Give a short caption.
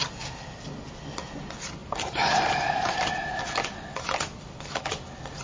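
Pokémon trading cards handled one at a time, with quick light snaps and slides of card on card as each card is moved from the back of the pack to the front.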